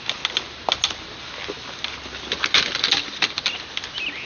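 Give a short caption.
Clicks, knocks and clinks of a Snow Peak folding chair's aluminium frame being handled and unfolded, in scattered bursts. Small birds chirp now and then in the background.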